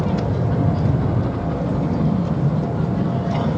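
Steady low rumble of the Peppercorn A1 steam locomotive 60163 Tornado and its train approaching in the distance.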